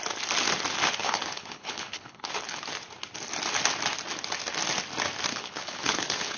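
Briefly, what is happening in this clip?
Plastic packaging crinkling and rustling as hands rummage through a sleeve of small resealable bags of diamond-painting drills.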